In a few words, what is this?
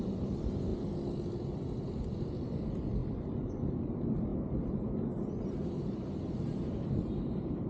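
outdoor rumble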